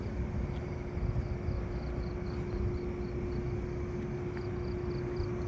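Night insects chirping in a fast, even series of short high pulses, about five a second, that pause briefly and resume near the end, over a steady low hum and a low rumbling noise.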